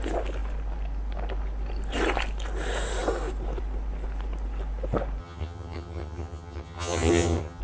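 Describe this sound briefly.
Close-up mouth sounds of someone eating a soft blood sausage in its casing: wet biting, sucking and chewing.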